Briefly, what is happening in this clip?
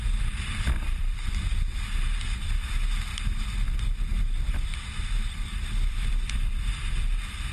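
Suzuki Grand Vitara driving along a bumpy dirt track, heard from a bonnet-mounted camera in its housing: a steady low rumble of engine and road mixed with wind noise over the microphone. A few sharp ticks are scattered through it.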